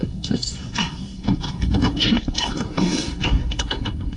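Rear parking brake shoes and their springs clicking and rattling against the hub and backing plate as they are worked loose by hand: a quick, irregular run of small metallic clicks.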